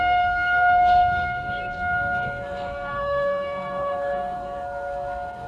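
Several outdoor tornado warning sirens, among them a Federal Signal Thunderbolt 1000 and a Federal Signal 2001, sounding their steady Alert tone together, heard as two close, steady, clashing pitches. A third, higher steady siren tone joins about two and a half seconds in.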